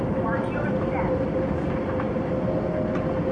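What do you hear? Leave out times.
Moving walkway running: a steady mechanical rumble with a constant hum through it and a few light clicks from the moving treadway.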